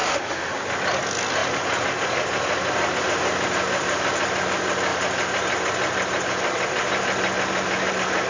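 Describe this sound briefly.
A Pro Farm pulling tractor's diesel engine runs at full throttle under load, dragging a weight-transfer sled.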